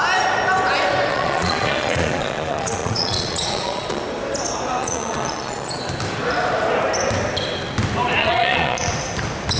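Basketball game in a large echoing gym hall: a ball bouncing on the hardwood court, many short high-pitched sneaker squeaks, and players calling out.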